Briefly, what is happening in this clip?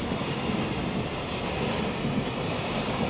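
Freight train with container wagons approaching from a tunnel and passing below.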